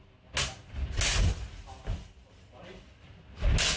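Steel practice swords, a short rapier and a spadroon, clashing in sparring: sharp blade strikes about half a second in, a loud flurry a little after a second, a faint one near two seconds, and another loud strike near the end.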